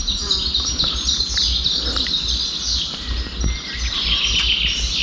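Songbirds singing: a dense run of short, high chirps and trills, with a few quick falling notes near the end.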